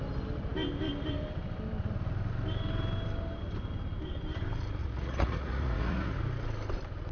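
KTM Duke 390's single-cylinder engine running as the bike is ridden slowly, with a brief rev up and back down about six seconds in.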